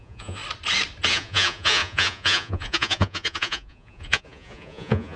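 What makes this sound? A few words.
cordless drill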